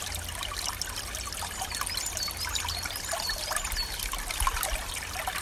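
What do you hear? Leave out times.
Near quiet with a single click.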